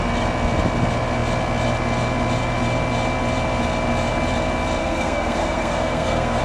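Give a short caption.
Outdoor unit of a heat pump running in heat mode: the compressor and outdoor fan give a steady hum with several steady tones. The mild weather switch has the fan running, so the unit is picking up more heat and head pressure is climbing.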